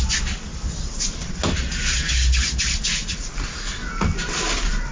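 Hands rubbing and rolling bread dough on a floured cloth, a soft repeated brushing, with a sharp knock about one and a half seconds in and another near the end.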